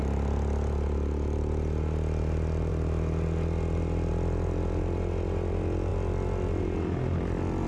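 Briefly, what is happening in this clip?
On-board sound of a classic Ducati bevel-drive single-cylinder four-stroke racing motorcycle at race speed.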